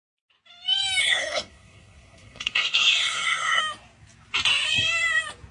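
A cat meowing three times, each meow long and drawn out, bending up and then down in pitch, with short pauses between.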